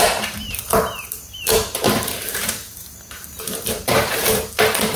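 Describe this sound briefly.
Hands squeezing and kneading sticky glitter slime, making a stream of irregular wet clicks and pops.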